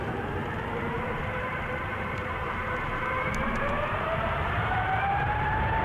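The four jet engines of an Airbus A380 spooling up for takeoff: a whine that rises slowly in pitch over a rumble that grows louder in the last few seconds.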